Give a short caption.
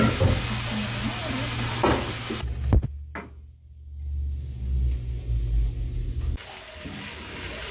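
Ground beef frying and sizzling in a pan.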